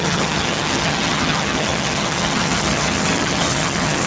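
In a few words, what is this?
waterfall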